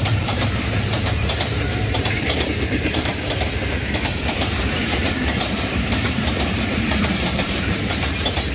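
Passenger coaches of an express train rolling past at speed, their wheels clattering in a quick run of clicks over the rail joints.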